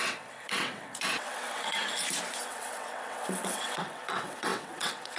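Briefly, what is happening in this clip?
Hatchet chopping and shaving a buckthorn knife-handle blank held against a wooden chopping block.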